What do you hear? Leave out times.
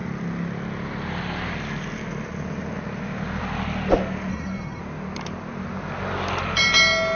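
Motorcycles and cars passing on a wet road.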